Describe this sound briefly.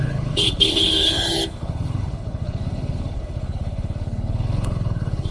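TVS Apache RTR 200 single-cylinder motorcycle engine running in slow traffic.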